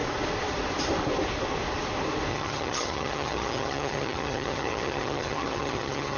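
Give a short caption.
A passenger train running at speed, heard from beside a coach: a steady rumble of wheels on rail with a few louder knocks.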